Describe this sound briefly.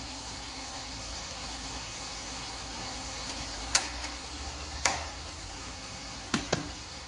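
Steady machinery hum with several constant tones.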